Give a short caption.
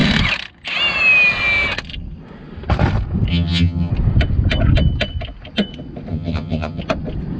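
Metal clinks and knocks of tools and parts while the crankshaft pulley is worked off a 1.6 HDi diesel engine.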